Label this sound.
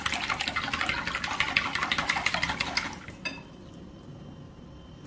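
whisk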